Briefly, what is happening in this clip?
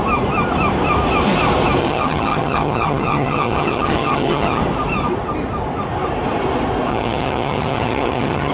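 A flock of geese honking in rapid, overlapping calls over a wash of water-like noise.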